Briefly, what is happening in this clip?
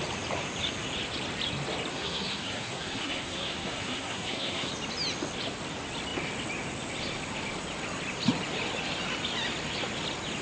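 Outdoor wildlife ambience: many short bird calls over a steady background hiss.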